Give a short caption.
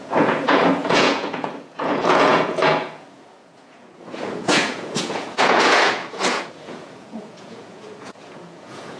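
Metal motorcycle roller chain clinking and rattling as it is handled, pulled off the sprockets and laid down, coming in several bursts of clatter with quieter pauses between.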